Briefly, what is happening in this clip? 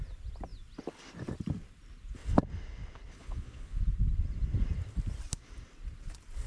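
Handling and movement noise outdoors: scattered sharp knocks and rustles over a low, uneven rumble like wind on the microphone, with a few faint high chirps of a small bird.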